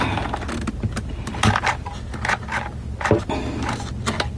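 Light clicks, taps and faint paper rustling from hands working a pleated paper rosette and a hot glue gun on a tabletop, with two sharper knocks about a second and a half and three seconds in.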